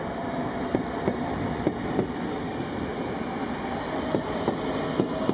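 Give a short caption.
NS VIRM double-deck electric multiple unit passing at close range, its wheels clicking sharply and irregularly over the track under a steady rumble, with a faint whine.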